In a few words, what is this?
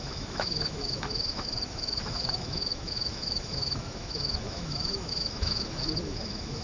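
insect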